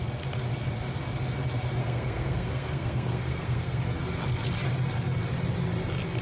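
A motor running with a steady low rumble, and one sharp click right at the start.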